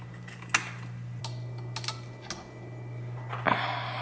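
Clothing handled close to the microphone: a quilted jacket rustles briefly about four seconds in, after a few scattered light clicks, over a steady low room hum.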